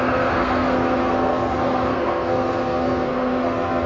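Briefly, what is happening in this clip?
Combine harvester running steadily: a constant engine hum with a rushing noise that swells a couple of times.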